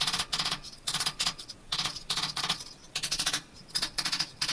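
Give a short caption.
A smooth-faced steel hammer striking a welded stainless-steel buckler dome held on an anvil, in fast runs of light blows with short pauses.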